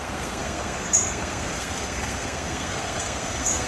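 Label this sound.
bird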